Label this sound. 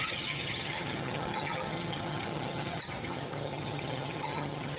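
stir-frying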